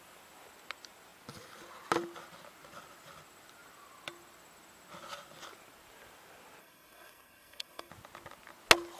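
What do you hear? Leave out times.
Handling noise from a camera being carried and set down.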